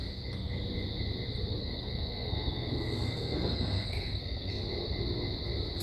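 A steady high-pitched whine over a low hum, with a few faint light clicks from vernier calipers being worked in the chainsaw's exhaust port.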